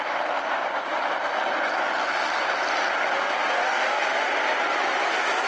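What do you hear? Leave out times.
A pack of dirt-track modified race cars running at speed around an oval, their engines blending into one steady, dense drone whose pitch wavers up and down as the cars go by.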